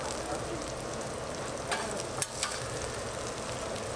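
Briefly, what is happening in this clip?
Fried eggs and meat patties sizzling and crackling on a flat-top steel griddle. A metal spatula scrapes and clicks against the griddle plate now and then.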